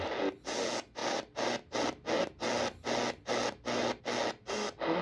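Radiwow R-108 shortwave receiver being tuned up the 49-meter band in quick steps: about a dozen short, even bursts of static, about two and a half a second, each broken by a brief silence as the radio changes frequency. The stepping stops about five seconds in.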